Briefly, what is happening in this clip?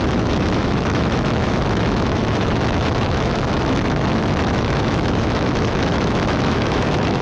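Formula Ford race car running at speed: a steady roar of engine, wind and tyre noise.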